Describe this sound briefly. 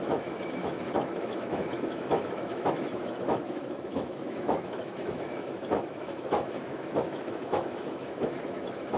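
Water-powered wool carding machine running.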